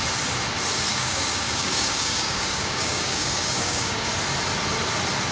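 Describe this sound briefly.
Wood lathe running steadily with a turned wooden spindle, with intermittent light rubbing of a tool or hand against the spinning wood.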